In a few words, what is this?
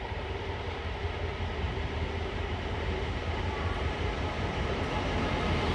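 train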